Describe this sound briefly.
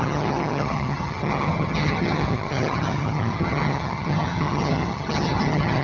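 Moving local train heard from inside a carriage at an open window: a steady rumble and rattle of wheels running on the rails, with a few sharp clacks from the track joints.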